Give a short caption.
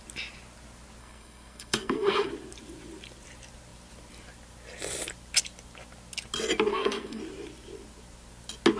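A person eating instant noodles close to the microphone: slurping strands and chewing, with the fork clicking against the bowl.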